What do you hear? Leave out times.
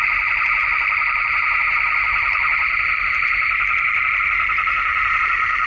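A dense, continuous chorus of many frogs calling together, a fast trilling held at two steady pitches.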